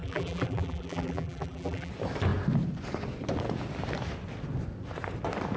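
Rustling and crinkling of a white protective cover being peeled off a car's raised bonnet, with scattered sharp snaps and ticks; the loudest snap comes a little under two and a half seconds in.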